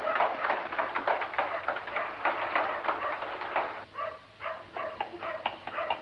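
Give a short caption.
Many children's shoes running on cobblestones, a dense, irregular clatter of footsteps.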